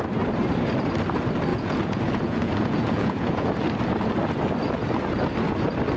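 Wooden roller coaster train clacking and rattling steadily along its track.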